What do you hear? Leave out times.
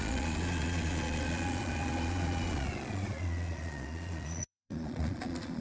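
Automated side-loader garbage trucks running. First, one truck's engine rumbles with a whine that rises and falls in pitch. After a cut, another truck approaches, its engine growing louder, with scattered clicks.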